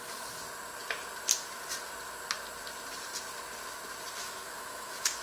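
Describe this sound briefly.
Paper bag crinkling as it is handled and shaken over a steel mixing bowl.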